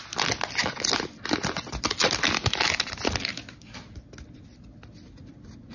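Foil wrapper of a hockey card pack being torn open and crinkled, a quick run of sharp crackles that stops about three and a half seconds in.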